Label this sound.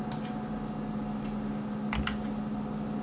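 computer keyboard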